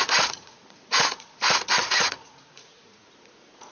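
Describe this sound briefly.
Airsoft guns firing six sharp single shots: two in quick succession.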